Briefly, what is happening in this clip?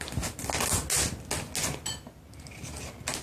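Small scissors snipping through a foil blind bag in a run of short crinkly cuts, the foil rustling as it is cut.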